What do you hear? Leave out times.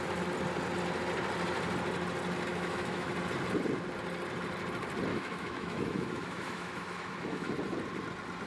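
Kubota DC-105X rice combine harvester running steadily while harvesting: its diesel engine and cutting and threshing machinery go together as one continuous mechanical noise.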